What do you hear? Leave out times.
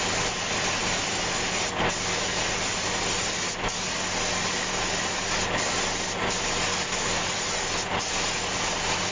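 Gravity-feed air spray gun hissing steadily as it sprays paint, over a steady machine hum.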